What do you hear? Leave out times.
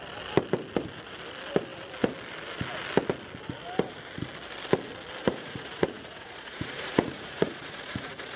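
Aerial fireworks display.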